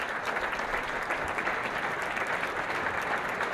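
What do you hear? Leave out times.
Audience applauding.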